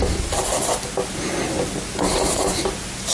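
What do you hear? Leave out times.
Flat brush mixing gouache paint on a palette: faint rubbing of the bristles through the paint in several short strokes.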